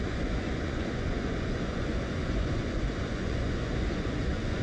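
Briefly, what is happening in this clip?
Steady outdoor rushing noise with no distinct events, holding an even level throughout.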